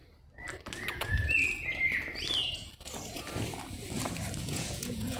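Small bird chirping: a few short, high calls in the first half, one of them sliding upward, with a soft steady background noise after them.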